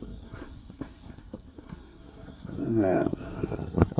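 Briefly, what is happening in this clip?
Scattered faint knocks and clicks of footsteps and handling in a derelict house.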